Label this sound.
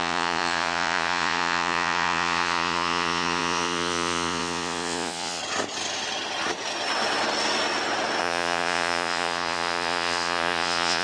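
truck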